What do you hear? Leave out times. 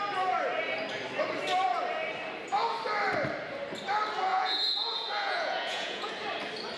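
Basketball game sounds in a large gym: a ball bouncing on the hardwood court and players and spectators shouting and talking, all with hall echo.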